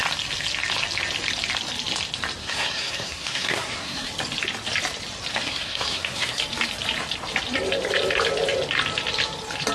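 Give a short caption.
Pieces of fish frying in hot oil in a wok, sizzling and crackling steadily, with a metal spatula turning them against the pan.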